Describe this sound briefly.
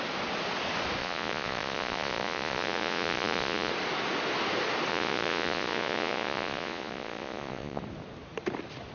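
Two sharp cracks from boots on thin ice.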